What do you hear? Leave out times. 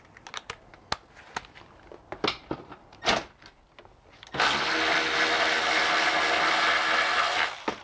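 Cordless power driver spinning out the two T50 Torx bolts at the bottom of a BMW E46 front bumper.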